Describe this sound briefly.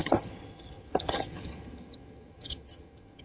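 Metal jhumki earrings clinking and jingling as they are handled and set down on the tray.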